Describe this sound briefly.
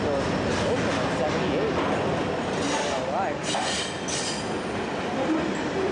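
Freight train of covered hopper cars rolling past close by: a steady, loud rumble and clatter of steel wheels on the rails.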